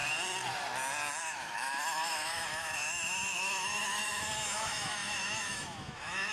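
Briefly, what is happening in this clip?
Two-stroke petrol engine of a 1:5-scale FG RC monster truck, revving up and down as the truck drives over the field.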